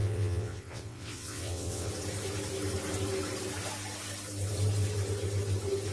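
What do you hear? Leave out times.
IFB TL-SDG 9.5 kg Aqua top-load washing machine in its rinse cycle: the motor drives the pulsator with a steady hum while the water churns and sloshes around a blanket.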